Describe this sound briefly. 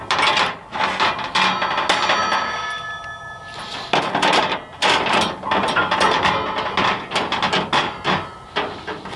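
Handling noise of a two-burner camp stove on a truck-bed slide-out drawer.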